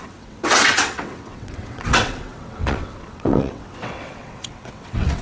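Irregular knocks and scraping rustles from debris being disturbed on a floor littered with broken ceiling tiles and paper. There are about five of them, and the loudest comes about half a second in.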